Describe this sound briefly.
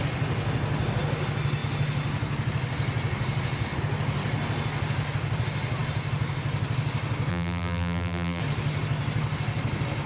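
A small engine idling steadily, a low, even drone with a fast pulse, over general street noise.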